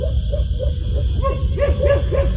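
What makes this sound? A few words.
dog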